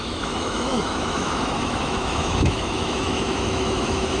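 Paddlewheel aerator in a shrimp pond running: a steady churning wash of water with a steady hum joining about two seconds in, and one short thump near the middle.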